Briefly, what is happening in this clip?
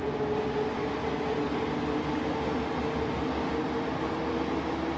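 Alstom NS-93 rubber-tyred metro train pulling away from a station. Its traction motors whine in a tone that rises steadily in pitch as the train accelerates, while the running noise builds and grows louder.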